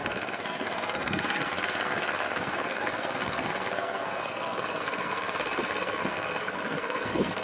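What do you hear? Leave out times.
Two-wheel walking tractor's single-cylinder diesel engine running steadily under load, with its steel cage wheels churning and splashing through flooded paddy mud.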